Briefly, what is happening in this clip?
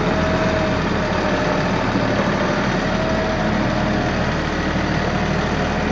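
Farm tractor engine running steadily at low speed as the tractor drives slowly past, with a faint steady whine over the engine note.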